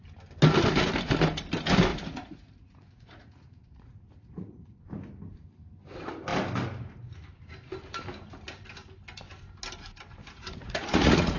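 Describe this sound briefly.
Handling noise around aluminium PAR can lights on a truss bar as cables are hung on them: three bursts of rustling, knocks and light clanks, with scattered smaller knocks between.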